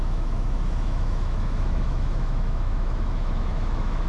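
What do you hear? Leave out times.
Semi-truck tractor's diesel engine running steadily, heard from inside the cab as it rolls slowly.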